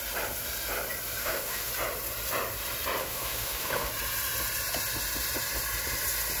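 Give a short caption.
Steam locomotive working a passenger train, with a loud, steady hiss of steam throughout.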